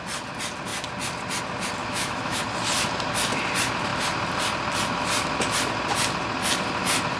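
Hand trigger spray bottle of engine cleaner being pumped over and over, giving short hissing squirts about three a second.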